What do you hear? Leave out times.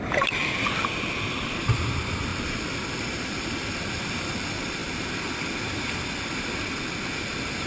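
Steady muffled rush of flowing stream water heard through an underwater camera.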